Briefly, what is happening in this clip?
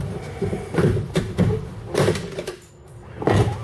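Irregular clicks, knocks and light metallic rattles from hands and a tool working inside the bare inner sheet-metal shell of a 1998 Chevrolet pickup's door, prying at a retaining clip.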